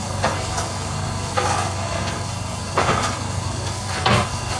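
Four light clicks and knocks of small repair tools and phone parts being handled on a workbench, the loudest near the end, over a steady low hum.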